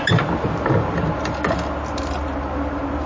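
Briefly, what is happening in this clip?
Sharp metal clacks and clicks as the latch and handle of the lower gasification-chamber door on a Greenwood Aspen Series wood boiler are worked open.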